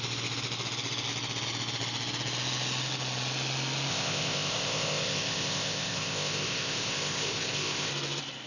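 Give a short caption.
International Harvester pulling tractor's diesel engine working hard under load as it drags a weight-transfer sled.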